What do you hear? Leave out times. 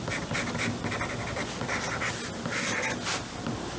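Graphite pencil scratching across sketchbook paper in a run of short back-and-forth shading strokes, faint and uneven.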